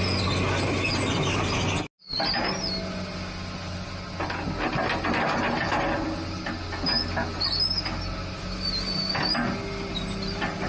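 Diesel engine of a Tata Hitachi tracked excavator running with a steady hum, with short high squeals and irregular scraping as the bucket digs into sand and gravel. The sound drops out for an instant about two seconds in.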